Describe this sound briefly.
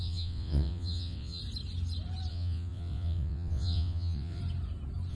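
Many small birds chirping over and over in quick, overlapping calls, over a steady low rumble.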